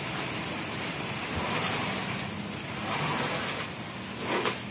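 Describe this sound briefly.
Steady running noise of the machinery at a bore-well drilling rig.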